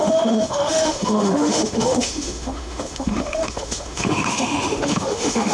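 Several domestic hens clucking in short, overlapping low calls as they forage.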